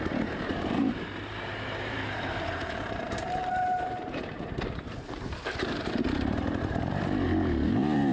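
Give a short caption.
2024 KTM 300 XC-W two-stroke dirt bike engine, breathing through an FMF Fatty expansion chamber and Powercore silencer, revving up and down under riding on an enduro trail.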